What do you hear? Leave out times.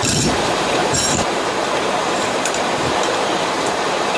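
Small twist drill in a hand pin vise boring holes in thin brass sheet: faint scraping and ticking as the bit is turned.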